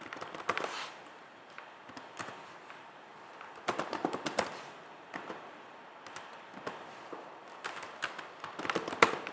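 Typing on a computer keyboard: quiet keystroke clicks in short, irregular runs with brief pauses between them.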